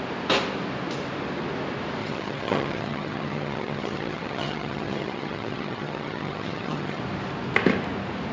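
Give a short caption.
Steady, even rushing noise of the air filtration machines that cycle and filter the air on a lead-abatement floor, with a few light knocks.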